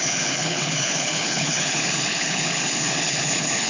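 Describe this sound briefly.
Bell 206 JetRanger's turbine engine starting up.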